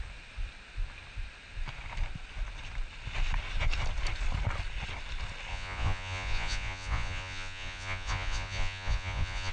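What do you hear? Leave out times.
Mountain bike ridden over a gravel trail: tyres crunching on loose gravel, with frequent clicks and rattles from the bike over rough ground above a low rumble.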